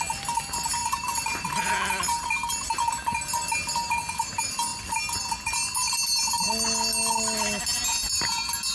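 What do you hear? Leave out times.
Many livestock bells ringing and clanking steadily, with short bleating calls from the animals now and then.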